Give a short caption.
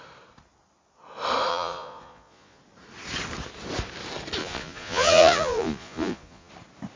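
A man's heavy sighs and breaths.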